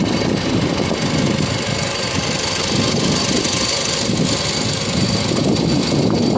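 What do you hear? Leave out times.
Mitsubishi Colt's 1.3-litre inline-four engine idling, heard from low down by the rear wheel and under the body.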